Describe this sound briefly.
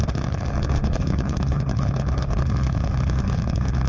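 Motorcycle engine running steadily at cruising speed on a gravel road, its low drone unbroken, with wind and road rush over it.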